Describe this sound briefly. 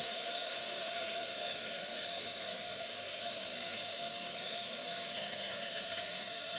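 Cotswold Heritage Perseus model steam plant hissing steadily as steam escapes.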